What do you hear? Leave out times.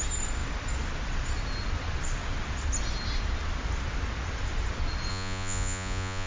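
Steady low background rumble with short, high bird chirps scattered throughout.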